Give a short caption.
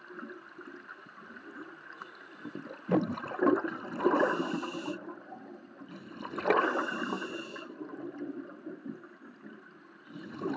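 Scuba regulator breathing heard underwater.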